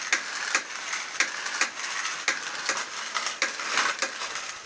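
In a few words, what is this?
DVD drive mechanism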